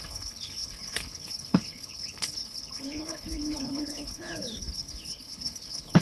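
Steady high-pitched insect drone with many short falling bird chirps over it. A distant drawn-out call, voice-like and falling at its end, comes about two and a half seconds in, and a couple of sharp clicks stand out.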